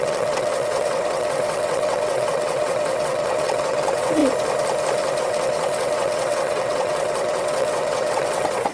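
Domestic sewing machine running at a steady speed, stitching free-motion embroidery. It stops about eight and a half seconds in.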